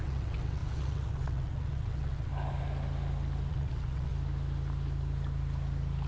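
Steady drone of a high-pressure drain jetter's engine and pump running, with rain falling on the floodwater.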